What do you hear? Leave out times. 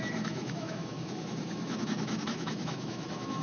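Green colored pencil scratching faintly on paper in short repeated strokes, all one way, as green is layered over blue to blend the two.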